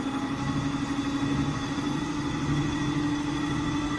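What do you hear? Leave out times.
D51 steam locomotive standing on a turning turntable: a steady mechanical hum with a low rumble that swells a couple of times.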